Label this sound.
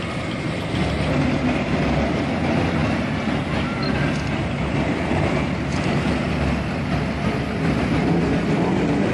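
car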